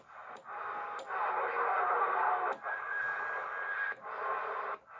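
Cobra 148GTL 11-metre CB radio putting out static hiss through its speaker as the channel selector is turned. The hiss breaks off with a short click at each change of channel, and a faint steady whistle sounds through it for about a second midway.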